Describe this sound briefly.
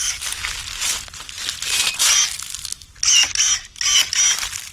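Hand pruning shears snipping through dormant grapevine canes: sharp clicks and snaps in quick clusters of two to four, some with a short metallic ring.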